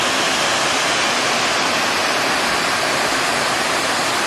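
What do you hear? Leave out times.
Awamata Falls, a waterfall cascading down a sloping rock face into a pool, rushing steadily.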